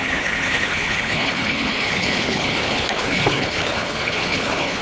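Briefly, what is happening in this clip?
Battery-powered TrackMaster Thomas toy engine running along plastic track, a steady whir from its motor and wheels.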